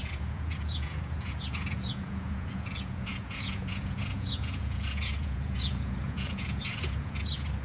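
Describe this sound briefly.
A flock of small birds chirping: many short, quick calls overlapping, with a steady low rumble underneath.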